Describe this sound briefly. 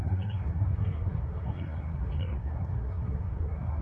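Outdoor ambience: a steady low rumble with small birds chirping in short, falling notes again and again in the background.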